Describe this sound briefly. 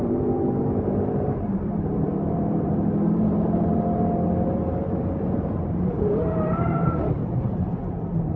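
Ford Focus RS's turbocharged four-cylinder engine heard from inside the cabin under hard track driving, its revs rising and falling through gear changes.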